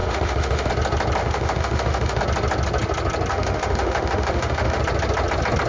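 Sabb 10 hp single-cylinder marine diesel engine running steadily at idle with an even, rapid knocking beat, on its first run after three years sitting unused.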